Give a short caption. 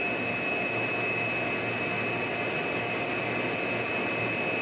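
Plastic blown-film extrusion machinery running.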